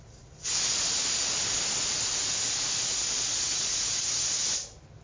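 A loud, even white-noise hiss that starts abruptly about half a second in and cuts off abruptly about four seconds later.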